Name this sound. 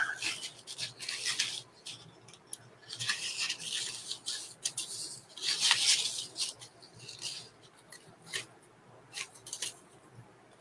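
handling noise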